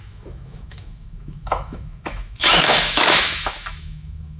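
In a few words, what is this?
air tool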